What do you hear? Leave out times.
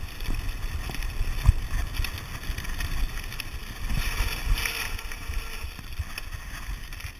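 Downhill mountain bike with a dual-crown fork rattling over a loose, stony track, with a constant low rumble, many sharp knocks and clatters from stones and the bike, and wind buffeting the microphone.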